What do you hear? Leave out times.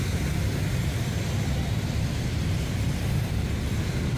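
Steady road traffic on a busy city street: cars and motorbikes passing in a constant low engine rumble.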